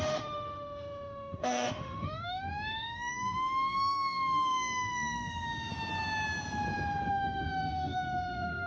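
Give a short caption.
Fire truck responding.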